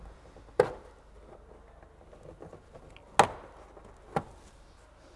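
Three sharp clicks and snaps, the loudest a little past halfway, as a small plastic trim clip in a Toyota GR Yaris front wheel-arch liner is worked loose and popped out.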